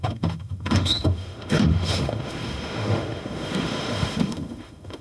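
Handling and movement noise inside a pickup truck's cab: rustling and bumping, with one sharp knock about one and a half seconds in, fading off near the end.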